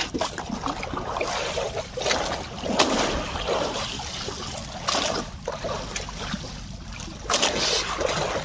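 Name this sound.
water splashing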